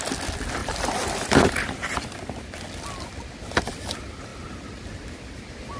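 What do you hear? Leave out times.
Thin plastic bag rustling and crinkling as hands rummage through it, with sharp clicks of hard phone cases knocking together.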